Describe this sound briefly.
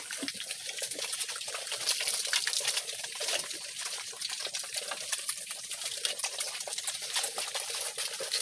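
A group of piglets eating wet mash from a trough: a steady, wet run of slurping, smacking and chewing.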